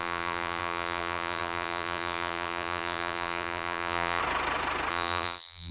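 Tractor engine idling steadily with a fast, even chug, cutting off suddenly near the end.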